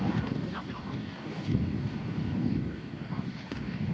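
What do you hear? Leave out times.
Wind rumbling on the camcorder microphone in uneven gusts.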